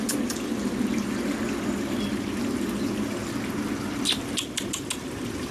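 Garden fountain water running steadily. Over it come a few short sharp clicks, two or three at the very start and four louder ones in quick succession about three and a half to four and a half seconds in.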